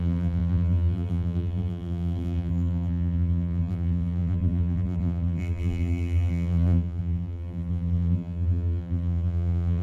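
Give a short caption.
Passenger jeepney's diesel engine running, heard from inside the cabin, with a heavy low rumble. Its pitch rises and falls a few times as it revs through the gears.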